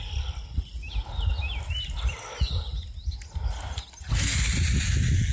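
Low outdoor rumble with a few faint chirps; about four seconds in, a loud rushing hiss starts abruptly and fades out over nearly two seconds.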